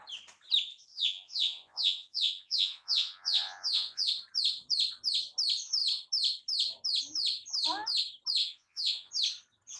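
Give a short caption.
Baby chicks peeping.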